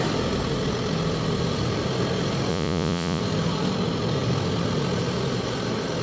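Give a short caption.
Handheld butane canister torch burning with a steady hiss while it heats the copper pipe at a refrigerator compressor for brazing.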